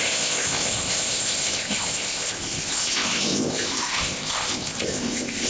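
Kitchen tap running steadily into a stainless steel sink, the stream splashing into a coffee maker's plastic filter cup as it is rinsed of grounds by hand.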